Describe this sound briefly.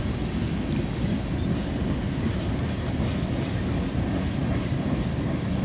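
A BNSF mixed freight train's cars rolling past on the rails, a steady low sound that grows gradually louder.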